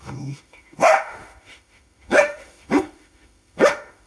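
A corgi barking sharply four times, down at a toy that has fallen off the couch, after a short, quieter low sound about a third of a second in.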